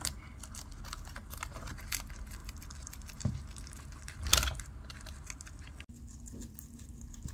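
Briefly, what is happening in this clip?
Guinea pigs chewing raw vegetables: irregular sharp crunching clicks as they bite into lettuce, carrot and cucumber. A low steady hum runs underneath.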